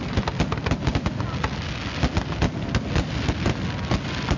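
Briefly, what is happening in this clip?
Fireworks display.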